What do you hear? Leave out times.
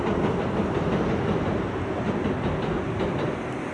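Kintetsu electric train running across a steel girder railway bridge.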